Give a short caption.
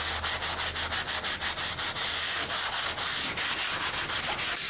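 A hand pad rubbed briskly back and forth along a freshly coated steel Mauser 98k bayonet scabbard.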